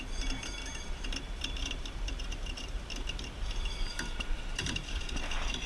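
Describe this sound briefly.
Small motorboat under way at trolling speed: a steady low engine hum, with light rattling and scattered ticks from gear on board.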